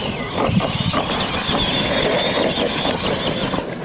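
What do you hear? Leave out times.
Two R/C monster trucks accelerating hard on a dirt track.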